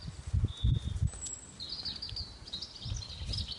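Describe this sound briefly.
Small songbirds chirping and singing fast high trills, over irregular low muffled thumps.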